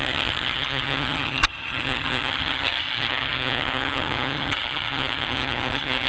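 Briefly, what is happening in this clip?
Ice hockey game in an indoor rink: steady noisy din of the rink with a steady hum under it, and skates and sticks on the ice.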